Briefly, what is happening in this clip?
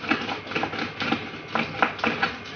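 Wet slate pencils being crushed under a rolling pin on a stone slab.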